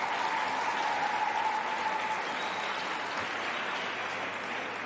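Audience in an ice rink applauding, slowly dying down.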